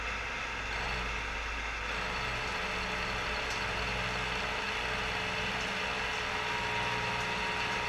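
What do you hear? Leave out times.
Cincinnati No. 4 milling machine running an 8-inch face mill under power feed, taking a heavy .200-inch-deep cut at 10 inches a minute across a 6-inch steel bar: a steady machine and cutting noise.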